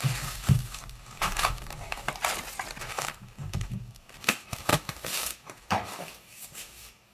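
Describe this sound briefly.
Plastic wrap and card pack wrappers of a sealed hockey card box being torn and crinkled open by hand, in repeated rustling bursts. A few dull knocks.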